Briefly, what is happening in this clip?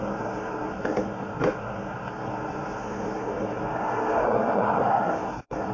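Sewer inspection camera's push cable being pulled back out of the line, heard as three slow swells of rushing noise with a couple of pairs of sharp clicks.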